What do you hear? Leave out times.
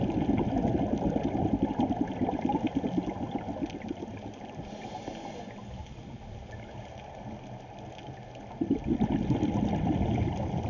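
Scuba diver's exhaled air bubbling out of the regulator, a gurgling, bubbling rush.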